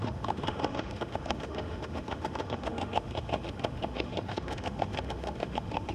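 North American beaver chewing green leaves at close range: rapid wet crunching, several bites a second, which stops shortly before the end. A low steady rumble runs beneath it.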